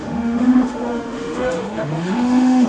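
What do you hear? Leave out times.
Cattle mooing: a series of long, low calls from several animals, some overlapping.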